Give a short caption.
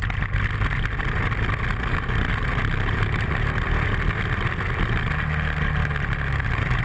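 Dual-sport motorcycle engine running under way on a gravel road, its pitch rising and falling with the throttle, under a steady rushing noise of wind and tyres.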